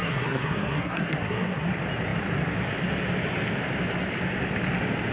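Steady, distant rumble of the Antonov An-124's four Progress D-18T turbofan engines as the heavily loaded freighter climbs away after takeoff.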